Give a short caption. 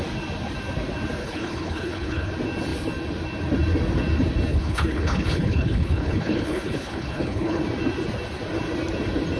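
Loaded coal hopper cars of a freight train rolling past, a steady rumble with wheels clattering over the rails.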